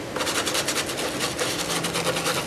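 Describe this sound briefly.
Soft stencil brush scrubbing paint through a plastic stencil onto thick journal paper.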